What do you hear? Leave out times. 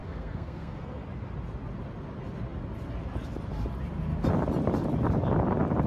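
Wind buffeting the microphone outdoors on a city street, in two long loud stretches.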